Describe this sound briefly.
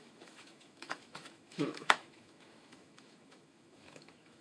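Scattered light clicks and taps of trading cards being handled and set down on a tabletop playmat.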